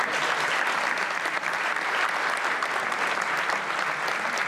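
A roomful of people applauding: dense, steady clapping.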